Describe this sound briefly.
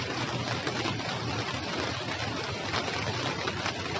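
Light drizzle falling steadily: an even, unbroken hiss of fine rain.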